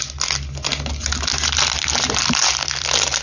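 Crinkling and rustling of a metallic foil doll wrapper being handled and pulled open, an irregular crackle that pauses briefly near the end.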